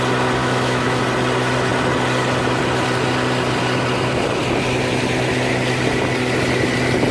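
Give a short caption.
1957 Johnson two-stroke outboard motor running steadily at cruising speed, driving the boat along, with water rushing past the hull.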